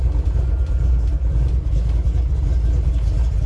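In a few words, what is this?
car engine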